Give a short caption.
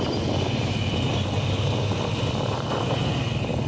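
Motorcycle engine running steadily while riding through street traffic, heard from on the bike, with a continuous low drone under road and air noise.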